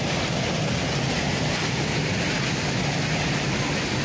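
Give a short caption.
Steady rushing of a small forest stream and its little cascades, with a few faint rustles of footsteps on dry leaf litter.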